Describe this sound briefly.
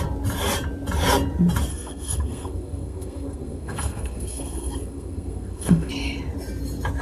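Light metal clicks and scraping from a canister camp stove being handled: the burner screwed onto its gas canister and its pot-support arms folded out.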